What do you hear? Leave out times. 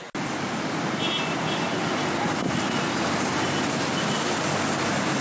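City street traffic.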